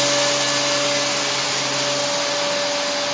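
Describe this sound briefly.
Align T-Rex 250 electric RC helicopter in flight: a steady whine of its motor and rotor blades, swelling louder a few times.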